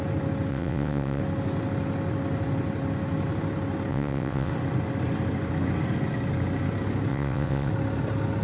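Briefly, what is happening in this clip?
Backhoe loader's diesel engine running steadily as it handles a concrete barrier block with its front bucket, with a constant high note over the rumble.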